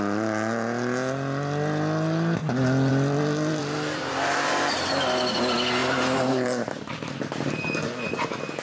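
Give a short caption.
Ford Fiesta rally car accelerating hard.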